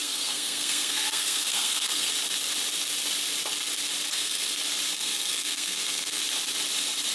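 Specklebelly goose breast steaks sizzling in a hot frying pan: a steady frying hiss with an occasional faint pop.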